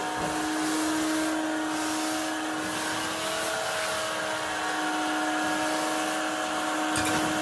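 A 5.0 HP wet/dry shop vacuum running steadily with a constant motor hum as its hose is worked over a bare bus floor, with a brief click near the end.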